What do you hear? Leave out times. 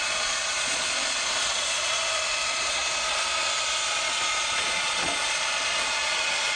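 East Broad Top Mikado No. 15 steam locomotive standing with steam up: a steady high whine and hiss made of several slightly wavering tones.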